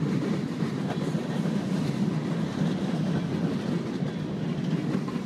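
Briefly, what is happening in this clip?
Coal train cars rolling past at close range: a steady rumble of steel wheels on the rails, with repeated clicking as the wheel sets pass.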